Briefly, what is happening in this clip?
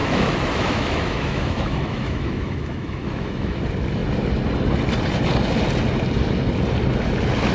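Wind buffeting the microphone over water lapping, with a low steady drone from ship engines underneath.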